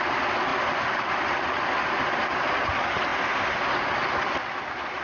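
Heavy rain: water pouring off a roof edge and splashing down a stone wall in a steady rushing patter, fading near the end.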